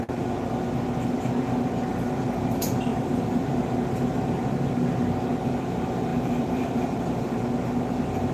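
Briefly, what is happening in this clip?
Steady electric motor hum with several constant pitches, unchanging throughout, with a few faint ticks over it.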